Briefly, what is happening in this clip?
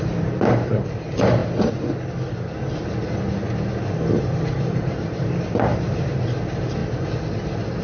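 Metal drill chuck extractor plate knocking and clinking against a drill chuck as it is handled and fitted by hand: a few sharp clinks.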